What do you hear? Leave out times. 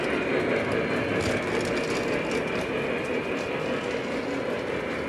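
O scale model passenger cars rolling steadily along three-rail track over a bridge, with wheels clattering and faint clicks, slowly fading as the train moves on.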